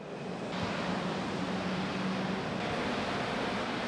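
Steady outdoor background noise: an even hiss with no distinct events.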